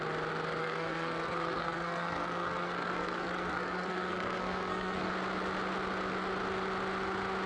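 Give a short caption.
West Bend two-stroke kart engine running at racing speed, heard onboard the kart.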